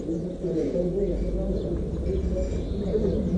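A bird cooing in low, repeated phrases over a steady low outdoor rumble.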